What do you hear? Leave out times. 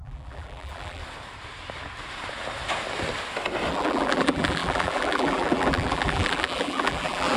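Wind buffeting the camera's microphone while walking across snowy ice.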